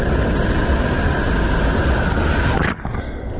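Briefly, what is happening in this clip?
Loud, steady rush of river water.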